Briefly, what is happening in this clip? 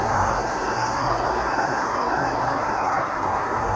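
Visuo X809HW toy quadcopter flying, its motors and propellers giving a steady buzz with a high whine that wavers up and down in pitch.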